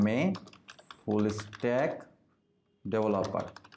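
Typing on a computer keyboard: a run of quick keystrokes.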